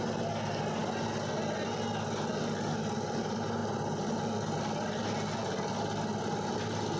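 An engine running steadily at idle: a low, even hum that does not change.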